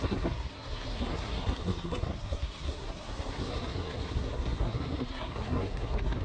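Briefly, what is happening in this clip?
Wind buffeting the microphone while a Trek Marlin 7 mountain bike rides fast over a rough gravel and dirt track, with a steady rumble of tyres on gravel and constant small rattling jolts from the bumps.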